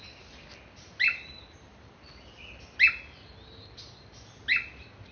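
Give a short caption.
Atlantic Forest birdsong.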